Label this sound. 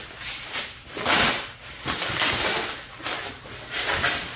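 plastic wrap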